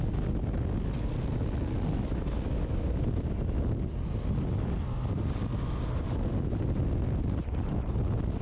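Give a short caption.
Wind rushing over the microphone of a motorcycle at highway speed, mixed with the engine and road noise, steady throughout.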